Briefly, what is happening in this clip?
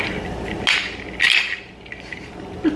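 Drinking glasses clinking and knocking in a toast.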